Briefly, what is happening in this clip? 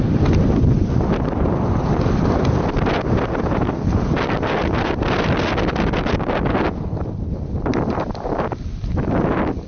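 Wind buffeting the microphone of an action camera carried by a skier at speed, a loud low rush, mixed with the hiss and scrape of skis on groomed snow that swells and fades through the turns.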